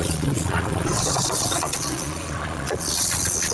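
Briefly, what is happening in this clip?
Honda Grand's small four-stroke single-cylinder engine running steadily with a busy ticking. Oil is not reaching the test passage, which the mechanic puts down to a worn, weak oil pump.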